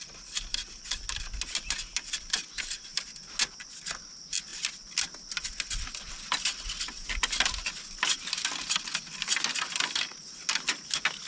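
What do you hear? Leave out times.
A machete blade scraping and splitting a thin strip of bamboo: a run of small clicks and scratches.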